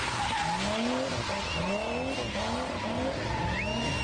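Two drift cars, one a Nissan Skyline GT-R, sliding in tandem: engines revving in repeated rising surges over a steady hiss of spinning tyres, with a high tyre squeal about halfway through and again near the end.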